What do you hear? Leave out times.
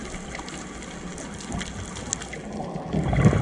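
Scuba regulator breathing heard underwater.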